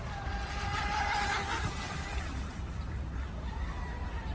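Small RC speedboat's 3400KV brushless electric motor, on an 11.1 V battery, whining as it runs across the water, its pitch wavering and dropping near the end. A brief louder rush of noise comes about a second in.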